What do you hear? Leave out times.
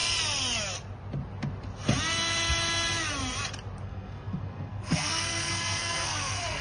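Cordless drill-driver backing out six screws one after another from a dehumidifier's plastic back cover.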